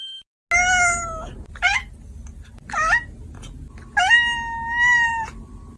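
A fluffy blue-eyed colourpoint cat meowing repeatedly, about five meows, the fourth long and drawn out.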